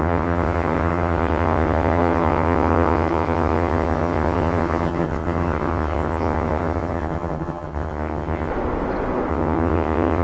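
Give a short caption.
Jet aircraft engines running.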